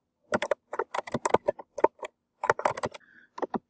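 Computer keyboard typing in several quick bursts of keystrokes with short pauses between.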